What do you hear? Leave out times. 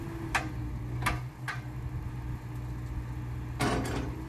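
Komatsu PC78US-8 excavator's 3.3-litre four-cylinder turbo diesel running steadily while the boom, arm and bucket are worked. Five sharp metal clanks come from the working linkage.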